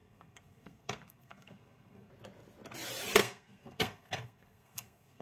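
Sliding-blade paper trimmer cutting a strip of cardstock: the blade runs down its track in a short scrape of about half a second that ends in a sharp click. Several lighter clicks and taps of the paper and trimmer being handled come before and after.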